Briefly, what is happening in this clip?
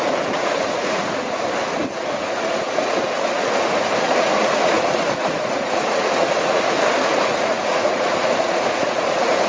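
Dome-shaped fountain head with water welling over its rim and pouring in a sheet into a pool, a steady splashing churn of falling water.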